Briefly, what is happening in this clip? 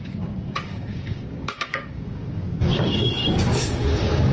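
Steady low rumbling background noise with a few brief high-pitched tones.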